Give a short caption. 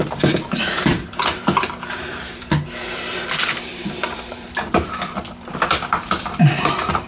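Irregular clicks, knocks and rustling as stiff electrical wires are folded into a wall box and a plastic dimmer switch is pushed in against it.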